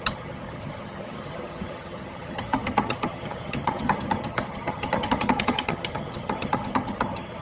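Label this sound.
electric fan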